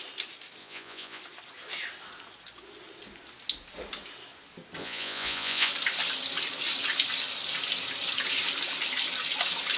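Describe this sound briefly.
Soapy hands rubbing and scrubbing together over a stainless steel kitchen sink, with small wet squelches and splashes.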